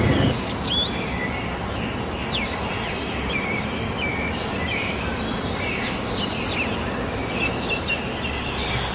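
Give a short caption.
Outdoor ambience with small birds chirping and singing intermittently over a background of noise.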